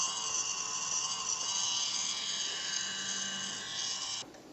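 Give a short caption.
Small hand-held electric rotary motor spinning an abrasive wheel against the nose area of an acetate eyeglass frame.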